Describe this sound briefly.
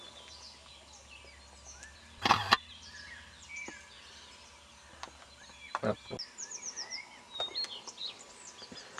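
Several birds chirping and singing.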